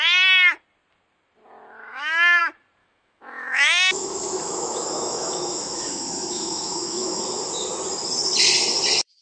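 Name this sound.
cat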